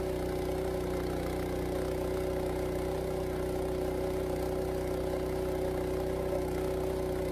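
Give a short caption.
Honda GX200 single-cylinder four-stroke engine on a longtail ketinting drive, running steadily at high throttle to push a wooden canoe at speed, its pitch holding even.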